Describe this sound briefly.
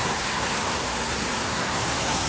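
Steady hiss of heavy rain and tyres spraying along a wet freeway, with a low rumble of passing trucks and cars underneath. The noise breaks off for an instant a few times.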